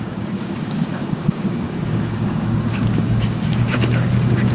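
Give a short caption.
Small puppies play-fighting with a border collie on grass, giving faint whimpers and yips among scattered small clicks and scuffles.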